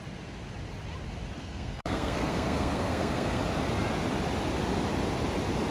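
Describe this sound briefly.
Steady rushing noise of the Montmorency Falls waterfall.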